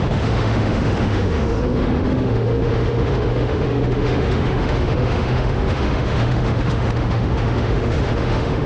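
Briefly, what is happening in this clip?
Motorcycle engine running at road speed, buried under heavy wind noise on the microphone, its engine note stepping up and down in pitch a few times.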